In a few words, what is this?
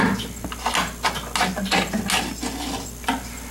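clicks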